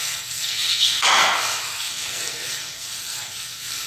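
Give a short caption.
Chalkboard being wiped with a board duster: repeated dry rubbing strokes across the slate.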